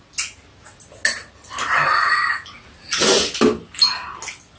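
Eating at a table: metal spoons and chopsticks clicking against bowls a few times, with noisy slurps and mouth sounds of soup and food in between.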